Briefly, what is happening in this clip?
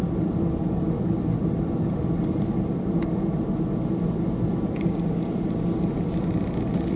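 A steady low mechanical hum with a constant pitched drone, broken by a few sharp faint clicks.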